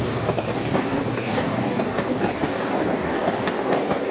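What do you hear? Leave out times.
Double-headed diesel train with a Class 50 locomotive leading.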